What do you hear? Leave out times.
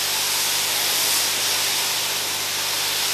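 Pressure washer jetting water onto a rug: a steady hiss of the spray over a steady low hum from the machine.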